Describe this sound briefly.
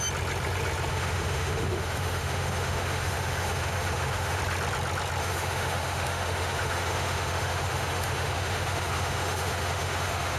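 The 2.5-litre three-cylinder Perkins diesel of a 1961 Massey Ferguson 35 tractor, running steadily at a low, even speed, heard close up.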